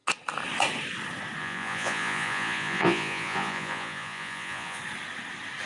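A video-call microphone opening onto faint steady room hiss, with a few sharp clicks or knocks at about half a second, one second and three seconds in.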